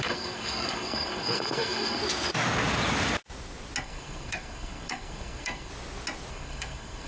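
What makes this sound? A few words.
clock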